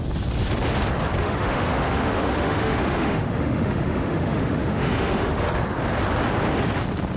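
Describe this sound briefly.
Wind rushing over the camera's microphone while skiing fast downhill, mixed with skis hissing and scraping over packed, groomed snow. It is a loud, steady rush that eases briefly a few times.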